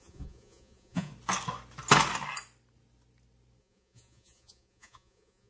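A small plastic zip-lock bag being handled and pulled open: a few short crinkling rustles between about a half and two and a half seconds in, the loudest near the middle, then a few faint clicks.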